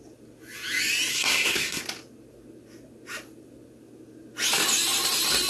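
Axial SCX24 micro crawler's small electric motor and gears whining in two bursts of about a second and a half, rising in pitch as the first one starts, with a sharp click in each burst.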